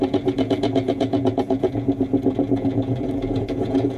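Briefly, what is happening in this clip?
A machine hums steadily with a fast pulsing.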